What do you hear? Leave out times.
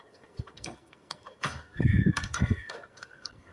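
Screwdriver working the terminal screws of a four-pole main breaker in a metal distribution board, along with handling of the breaker: scattered small clicks and taps.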